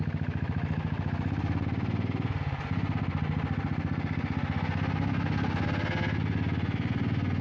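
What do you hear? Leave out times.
Motorcycle engine running as the bike rides along, a steady rapid pulsing beat.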